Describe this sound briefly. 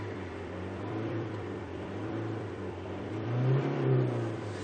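2006 Renault Megane's engine revved from idle, heard from inside the cabin.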